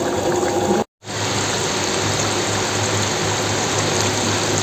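Chicken curry cooking down in oil and gravy in a wok, a steady sizzling hiss, broken by a moment of silence about half a second in.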